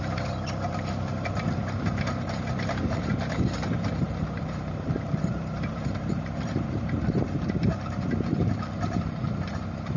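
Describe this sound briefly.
Small crawler tractor running steadily while working a rear-mounted rotary tiller through the soil, a steady engine note with irregular clatter from the tiller.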